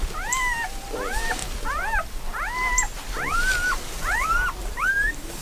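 Newborn Great Pyrenees puppy crying in a rapid series of short, high, kitten-like squeals, about two a second, each rising and falling in pitch; the last few are longer and flatter.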